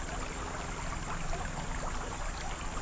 Big Creek, Indian Camp Creek Park, Moscow Mills, Missouri, USA - Big Creek September
Big Creek in September